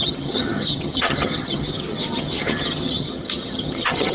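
Birds chirping repeatedly, with a few sharp snaps as okra (bhindi) pods are cut up by hand; the loudest snaps come about a second in and near the end.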